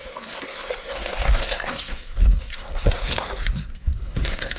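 Water splashing and sloshing with scattered knocks and low thumps, as a small hooked largemouth bass thrashes at the surface while it is brought in to the boat.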